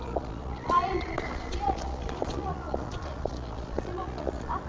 Gesundbrunnen, Berlin, Germany - Reverberant appartments - plane, high heels and a countdown to tears
The reverberation within the semi-circle of these flats is special. It must be a particularly strong sonic memory for those who live here.